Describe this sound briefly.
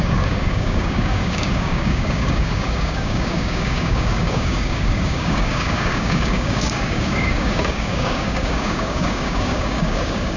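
Peppercorn A1 Pacific steam locomotive 60163 Tornado rolling slowly tender-first along a station platform: a steady rumble of wheels on rail, with a couple of sharp clicks along the way.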